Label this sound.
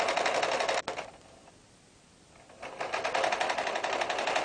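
sewing machine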